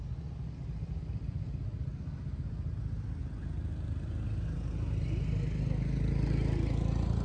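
A motor vehicle engine running steadily, growing louder in the second half and easing off near the end, as if passing by.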